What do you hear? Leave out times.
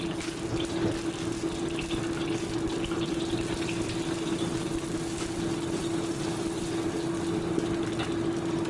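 Salt-water-soaked eggplant pieces frying in hot oil in a wok, a steady dense sizzle full of small crackles and pops, with a steady hum underneath.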